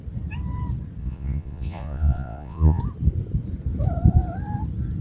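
A cat yowling: a short call, then two longer drawn-out, wavering calls about two seconds apart, over a low rumble.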